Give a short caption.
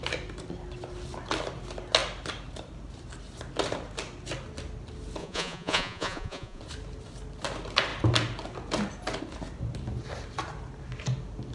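A deck of oracle cards being shuffled by hand, with a dense, irregular run of sharp card snaps and clicks, and cards laid down one at a time onto a cloth.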